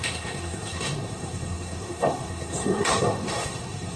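Metal ladle clinking and scraping against a steel cooking pot in a few scattered knocks, the loudest about three seconds in, over a steady low hum.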